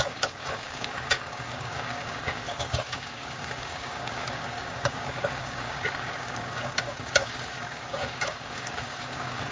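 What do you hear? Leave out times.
Chicken breast pieces sizzling in a nonstick frying pan while a plastic spatula stirs them, scraping and knocking against the pan.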